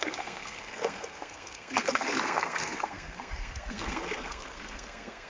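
Double-bladed kayak paddle dipping into calm river water, several splashing strokes with the loudest about one and a half seconds in.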